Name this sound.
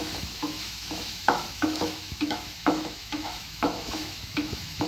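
spatula stirring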